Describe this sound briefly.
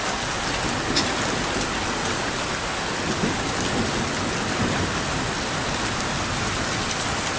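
Steady rain falling on a hard wet surface.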